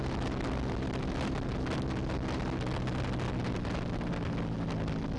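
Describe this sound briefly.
Hyosung GT250 Comet's 250 cc V-twin engine running at a steady cruising speed, with heavy wind rush over the microphone.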